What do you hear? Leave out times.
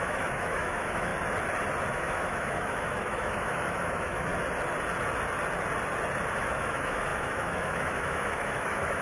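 Anar (flower-pot fountain) firework spraying sparks with a loud, steady hiss.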